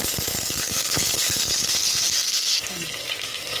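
Sliced shallots and red chilli frying in hot oil in a pressure cooker, sizzling loudly with many small crackles. The sizzle eases somewhat about three seconds in.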